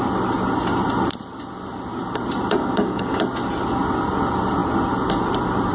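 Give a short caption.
A steady low hum of background noise.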